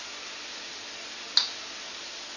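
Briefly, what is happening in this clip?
Clams frying in oil in a cast-iron kadai, settling to a faint, steady sizzle with scattered small pops.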